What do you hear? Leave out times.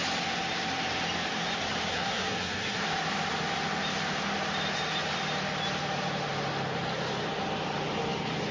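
Heavy diesel earthmoving machinery, an excavator and a dump truck, running steadily as the truck is loaded with soil. The engines drone with slow small changes in pitch.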